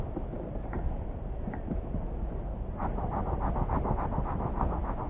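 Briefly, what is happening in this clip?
Air being puffed into a beekeeper's smoker to rekindle its smouldering fuel.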